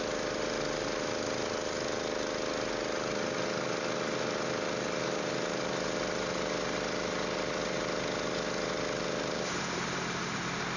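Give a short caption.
Truck-mounted crane's diesel engine running steadily under load while it hoists a wooden roof truss.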